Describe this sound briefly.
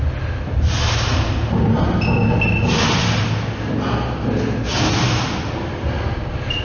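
A man breathing hard from the strain of a 500 kg sled pull.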